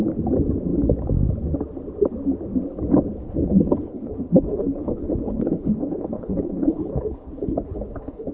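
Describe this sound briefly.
Underwater ambience.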